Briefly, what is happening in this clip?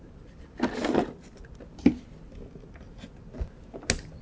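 Small irregular clicks, knocks and rustles of cable and plastic being handled while wiring a wall socket into its plastic back box.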